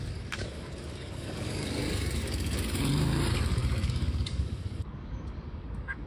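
A car driving past, its engine and tyre noise swelling to a peak about halfway through and then fading away.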